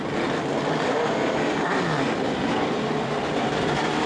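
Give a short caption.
Four-cylinder dirt-track race car engine revving in rising and falling swells at low speed.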